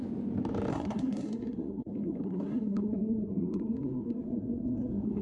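A steady low mechanical hum with scattered clicks and creaks, and a brief rush of noise about half a second in.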